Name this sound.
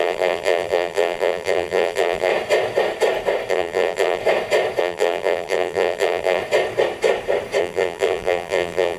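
model locomotive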